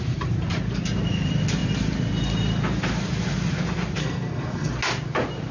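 Rustling leaves and a scatter of sharp snaps and clicks as rambutan fruit clusters are broken off the branches by hand, with two louder snaps about five seconds in, over a steady low hum.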